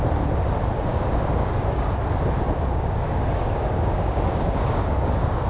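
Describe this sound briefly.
Steady road noise from a car being driven: low tyre rumble with wind rushing past, even throughout.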